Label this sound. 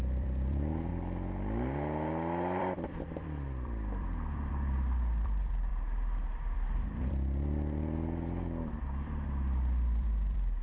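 car exhaust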